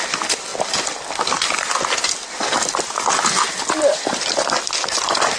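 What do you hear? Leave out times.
Footsteps crunching on a rocky dirt trail with trekking poles tapping the stones, an irregular run of crunches and sharp clicks.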